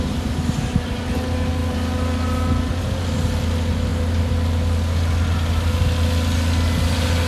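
Tracked excavator's diesel engine running steadily as it digs and lifts a bucket of soil: a constant low drone with a thin steady whine above it.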